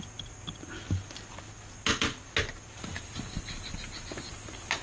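Hand tools handled on a workbench during small-scale soldering work: a soft thud, then three sharp clicks close together and a single click near the end.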